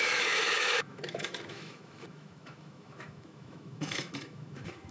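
Electric chain mortiser cutting into an oak beam, running loud with a whine that slowly falls in pitch, then stopping abruptly about a second in. After that come only faint knocks and shuffling as the tool is handled, with a brief louder scrape about four seconds in.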